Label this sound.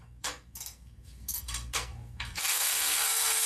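power tool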